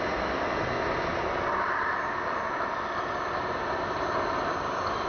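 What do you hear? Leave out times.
Lesu LR636 1/14 RC hydraulic track loader working, with a steady mechanical whine from its hydraulic pump and drive motors. The whine swells a few times as the bucket is worked.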